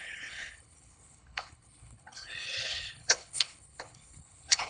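Spark plug wire boots being pressed down onto the plugs of a 2002 Dodge Neon 2.0: about five small, sharp clicks as the boots snap onto the plug terminals, with brief scuffing between them.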